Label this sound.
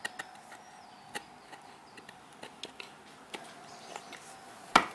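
wood chopping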